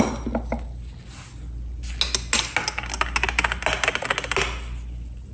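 A spoon stirring a latte in a double-walled glass mug: a quick run of light, sharp clinks against the glass lasting about two and a half seconds, after a single knock about a third of half a second in.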